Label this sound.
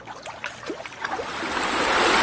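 water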